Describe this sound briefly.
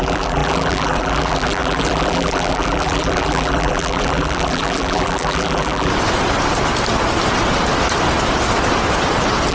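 Steady rain falling, an even hiss with scattered drops ticking sharply on a surface.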